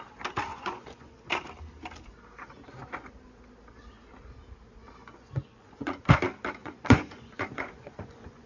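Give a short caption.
Honeybees buzzing inside a homemade bee-vacuum bucket as the plastic bucket is tipped and its lid insert lifted, with a scatter of sharp plastic knocks and clunks.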